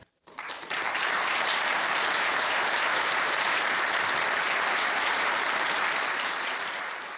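Audience applauding: a few scattered claps swell into steady applause about half a second in, which tapers off near the end.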